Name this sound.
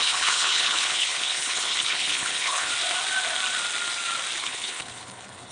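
sizzling pan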